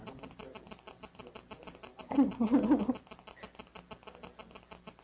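A brief loud burst of a person's voice, pulsing like a short laugh, close to the microphone about halfway through, over a fast, even crackle on the sound system.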